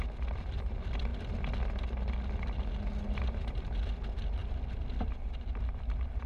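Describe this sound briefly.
Convertible with the top down at road speed: heavy wind buffeting on the microphone over tyre and road noise.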